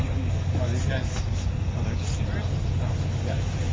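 Indistinct voices of people nearby over a steady low rumble.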